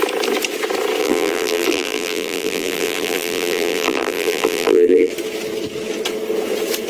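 An elephant breaking and pulling at a buffalo thorn tree: a dense crackling and snapping of twigs and leaves. About five seconds in there is a brief wavering tone, and after it the crackling thins out.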